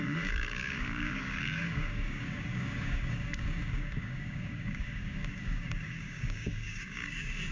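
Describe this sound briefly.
2019 KTM SX-F 250 four-stroke single-cylinder motocross engine at race pace, revving up and down through the throttle and gears, with a few sharp knocks along the way.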